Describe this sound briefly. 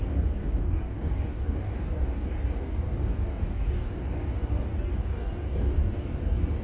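A freight train running past with a steady, unbroken low rumble.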